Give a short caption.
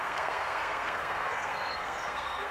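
Steady rushing hiss of a fast-flowing river.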